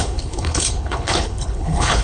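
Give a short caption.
A few faint, scattered taps and rustles of tarot cards being set down on a wooden table and the deck being handled.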